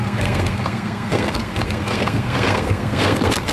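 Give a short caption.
A boat's motor running steadily under way.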